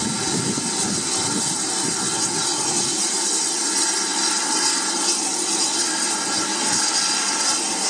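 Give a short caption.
1953 Hunslet Austerity 0-6-0 saddle tank steam locomotive moving off with its train, steam hissing steadily from its open cylinder drain cocks.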